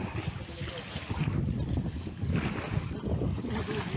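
Wind buffeting the microphone in an uneven rumble, with water washing at the shoreline underneath.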